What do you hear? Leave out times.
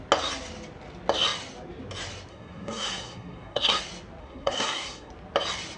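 Steel spatula scraping and clinking against a steel kadhai as a crumbly mixture is scraped out into a steel plate.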